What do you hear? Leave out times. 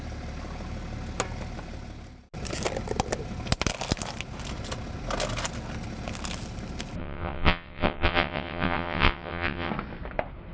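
A car tyre rolling slowly over small plastic objects on paving stones and crushing them, in several bouts of sharp cracking and crackling.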